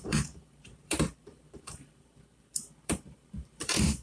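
Scattered clicks and light knocks of a cabinet door's metal hinge and screw being fitted by hand, with a louder knock about four seconds in; the drill motor does not run.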